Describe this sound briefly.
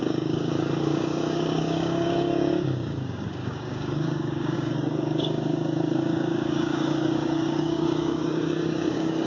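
Motorcycle engine of a motorized tricycle running under way, heard from its sidecar, the pitch dropping and climbing again several times with throttle and gear changes, over steady road noise.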